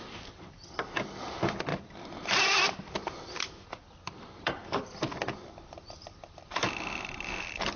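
Cordless drill winding in a screw-in door hinge in two short runs, a brief one and then a longer one near the end. Between the runs there are light clicks and taps from the drill and the hinge. Winding the hinges in pulls a swollen door back so that it shuts.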